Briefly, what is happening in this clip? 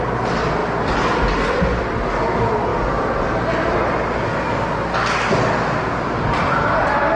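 Ice hockey rink ambience during a game: a steady din of voices and rink noise, with a few sharp knocks.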